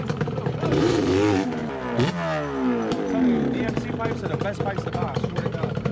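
2006 Yamaha Banshee's twin-cylinder two-stroke engine, fitted with DP expansion-chamber pipes, being blipped on the throttle while stationary. Its pitch climbs and drops in several revs, the sharpest about one and a half seconds in, falling away over the next second.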